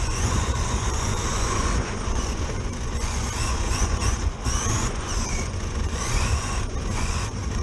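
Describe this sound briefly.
Traxxas Slash RC truck's electric motor and drivetrain whining, rising and falling in pitch as it speeds up and slows, over heavy rumble from its tyres on wet pavement and wind on the onboard camera.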